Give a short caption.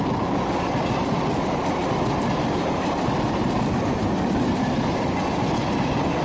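ICF conventional EMU local train passing close by at speed.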